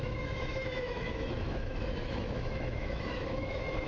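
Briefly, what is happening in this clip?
Double-stack intermodal well cars of a freight train rolling past close by: a steady rumble of steel wheels on the rails, with short high-pitched wheel squeals recurring throughout.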